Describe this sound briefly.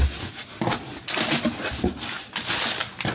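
A cardboard shipping box being opened by hand, with flaps folded back and a paper packing slip and plastic-wrapped contents handled: irregular scraping, rustling and crinkling.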